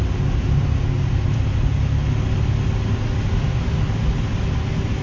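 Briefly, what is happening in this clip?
KSRTC bus's diesel engine running on the move, with road and tyre noise, heard from inside the bus.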